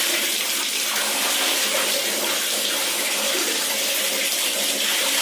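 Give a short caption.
Water sloshing and splashing as soapy clothes are rinsed by hand in a plastic tub, lifted, dipped and wrung out, over a steady, even rush of water.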